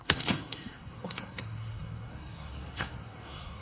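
Clicks and knocks of a storm door being handled and opened, several in quick succession in the first second and a half and one more about three seconds in, over a low steady hum.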